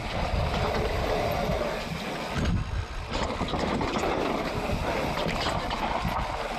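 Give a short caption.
Mountain bike descending a dry, bumpy dirt trail at speed: wind buffeting the microphone, tyres on dirt and the bike clattering over the bumps.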